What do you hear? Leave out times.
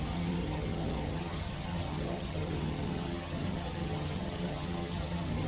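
Low, steady electrical mains hum with many overtones and a faint high whine, unchanging throughout.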